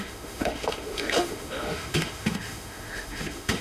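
Plastic water bottle being flipped, landing and being handled on grass: a string of sharp knocks and plastic clacks, the loudest at the start, about two seconds in and near the end.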